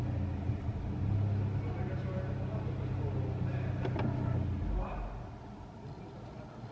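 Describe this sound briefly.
Golf 8 GTI's turbocharged 2.0-litre inline-four idling steadily, heard from inside the cabin.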